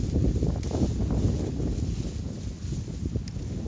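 Wind buffeting the phone's microphone, a continuous, irregular low rumble.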